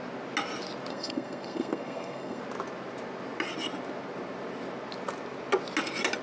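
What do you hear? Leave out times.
Scattered clinks and clicks of buffet serving utensils and dishes as fruit is spooned onto a paper plate.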